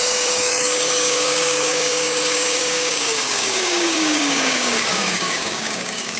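Angle grinder with a homemade cardboard-and-sandpaper disc running free with a steady whine, then switched off about two and a half seconds in and winding down, its whine falling in pitch.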